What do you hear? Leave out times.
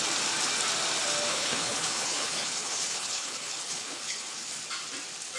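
Pasta, broccoli and cherry tomatoes sizzling in a hot frying pan.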